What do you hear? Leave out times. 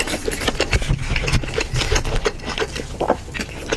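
Close-up eating sounds.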